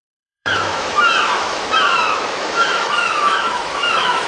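Seagulls crying: repeated short, falling calls over a steady background hiss, cutting in suddenly just under a second in after silence.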